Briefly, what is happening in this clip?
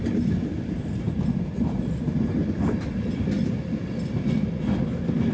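Passenger train coaches running past at a station platform: a steady rumble of wheels on the rails with repeated clicks over the rail joints, growing louder through the pass.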